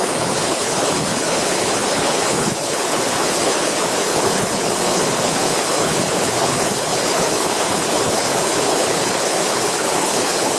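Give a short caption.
Steady rushing of a waterfall about twenty-eight feet tall, white water falling over rock onto boulders and into a pool.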